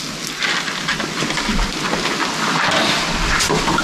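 Gas grill hissing and crackling steadily, with two sharp metal clicks near the end.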